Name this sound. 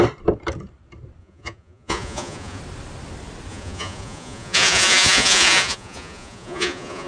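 monitor stand assembly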